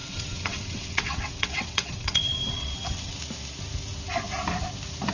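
Diced carrots sizzling in a nonstick wok while a wooden spatula stirs and scrapes them, with frequent clicks of the spatula against the pan. A handful of diced onion is tossed in about four seconds in.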